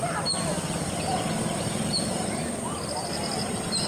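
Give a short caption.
Small birds chirping, short high calls repeated again and again with a few quick trills, over a steady low background hum.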